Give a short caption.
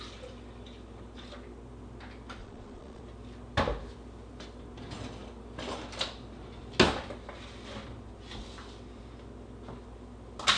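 Kitchen items being handled and set down on a countertop.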